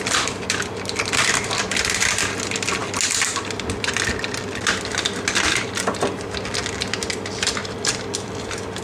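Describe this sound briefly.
Plastic parts of a large transforming robot toy, an enlarged knockoff of the MPM-03 Bumblebee figure, being handled and folded: an irregular run of clicks, clacks and light rattles as panels and joints are moved and pressed into place.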